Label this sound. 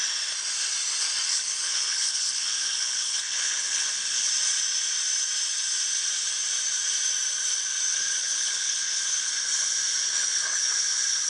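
plasma cutter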